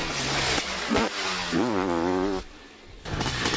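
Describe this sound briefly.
Off-road motorcycle engines revving hard, pitch rising and falling as the bikes accelerate and shift through the track's turns.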